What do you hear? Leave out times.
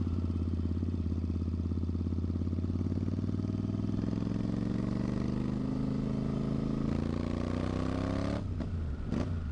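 Royal Enfield Interceptor 650 parallel-twin engine running through a loud aftermarket Atom full-system exhaust while being ridden. The note rises and falls with the throttle.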